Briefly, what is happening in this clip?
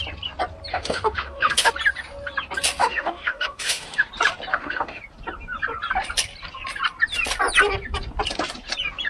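A mixed flock of chickens clucking continuously as they peck at food.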